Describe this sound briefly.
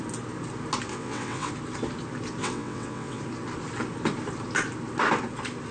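A spoon stirring a wet mix of cornbread dressing and chicken in a plastic bowl, with a few sharp knocks of the spoon against the bowl.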